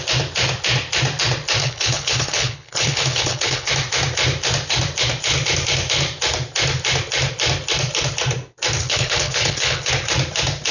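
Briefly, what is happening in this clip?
1957 Smith Corona Silent Super manual typewriter being typed on in fast, steady runs of key clacks.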